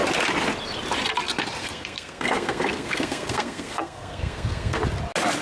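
Loose wooden planks knocking and clattering as they are pulled off a scrap-wood pile and tossed aside, a quick irregular string of sharp wooden knocks.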